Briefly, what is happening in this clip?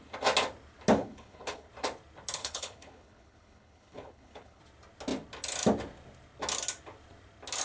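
Ratchet wrench clicking in repeated quick bursts as the bolts on an evaporator fan motor mount are worked loose.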